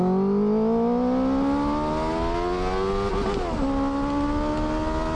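Benelli TNT 600i's inline-four engine pulling hard under acceleration, its pitch climbing steadily, then dropping with an upshift about three and a half seconds in and pulling on again.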